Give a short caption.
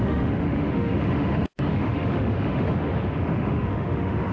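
Breath blown steadily into a close microphone, making a loud rumbling wind noise.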